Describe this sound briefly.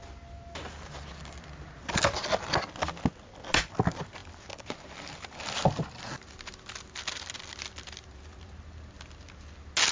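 Doll packaging handled by hand: a clear plastic wig box and its wrapping crinkle and rustle.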